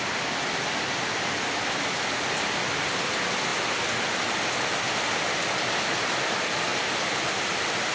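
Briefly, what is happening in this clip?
Heavy typhoon rain pouring down steadily on roofs and ground, a dense, even hiss with no let-up.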